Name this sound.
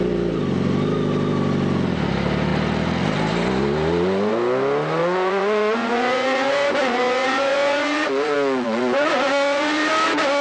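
engine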